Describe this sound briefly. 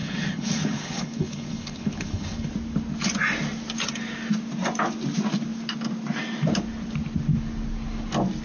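Spanner tightening the stern gland's adjusting nuts on a narrowboat's propeller shaft: a string of irregular metallic clicks and ticks, over a steady low hum. The gland is being done up evenly to compress the newly fitted packing rope around the shaft.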